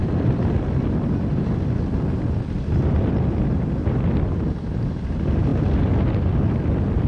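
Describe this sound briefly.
Wind buffeting the camcorder's microphone: a heavy, gusting low rumble that swells and eases.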